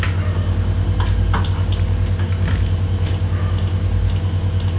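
Scattered faint clicks of a computer mouse as beams are picked one by one, over a steady low hum with a fast flutter.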